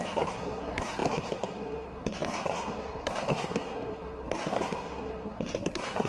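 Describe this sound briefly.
A 49-shot 0.6-inch consumer fireworks cake ('White Snowflakes') firing shot after shot.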